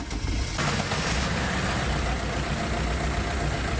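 Maruti Suzuki Ritz VDI's 1.3-litre Fiat Multijet four-cylinder diesel starting up. It catches a little under a second in and settles into a steady idle.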